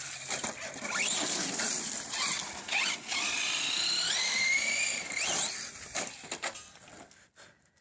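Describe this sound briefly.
DHK Zombie 8E 4WD RC truggy's brushless electric motor whining, its pitch rising and falling again and again as the throttle is worked, with tyres scrabbling over gravel and concrete.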